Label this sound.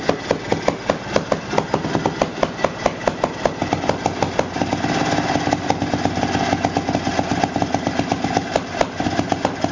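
engine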